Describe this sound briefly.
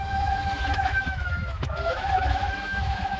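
Swardman Electra battery-powered cylinder mower running, a steady high electric whine over a low rumble.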